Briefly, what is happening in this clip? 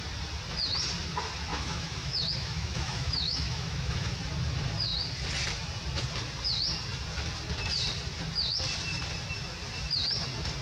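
A bird chirping repeatedly.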